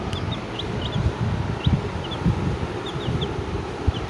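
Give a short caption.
Baby chicks peeping: many short, high cheeps, some in quick runs, over a steady background hiss.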